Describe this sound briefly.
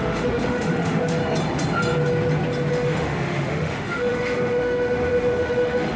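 Amusement-park tour train running along its track, heard from an open passenger car: a steady rumble and rattle of the wheels and car.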